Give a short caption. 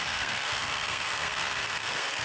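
Rotary hammers hammer-drilling into a concrete ceiling beam.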